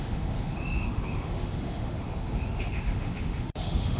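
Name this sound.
bird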